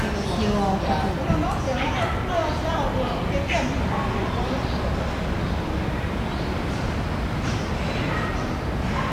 五華公園, Sanchong Dist., New Taipei City - In the park
in the Park, Woman, Birds singing, Traffic Sound
Rode NT4+Zoom H4n
Sanchong District, New Taipei City, Taiwan, 15 March 2012